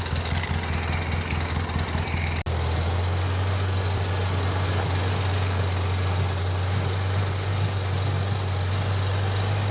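Side-by-side utility vehicle engine running with a steady low drone. A brief dropout comes about two and a half seconds in, after which the drone carries on evenly.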